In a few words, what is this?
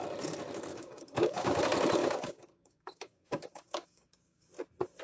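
sewing machine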